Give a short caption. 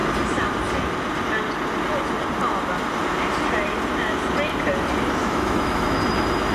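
Diesel multiple-unit trains running and moving through a railway station, with voices on the platform.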